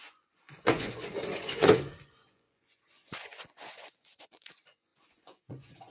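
School bus's folding entry door being worked: a rattling rush of about a second and a half that ends in a sharp thunk, followed by a few light clicks.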